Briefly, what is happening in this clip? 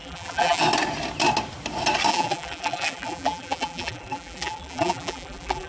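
Metal slats of a roll-up camp tabletop clattering and clicking against each other and the folding metal frame as the top is laid out and fitted. Scattered sharp metallic clicks and knocks, a few ringing briefly.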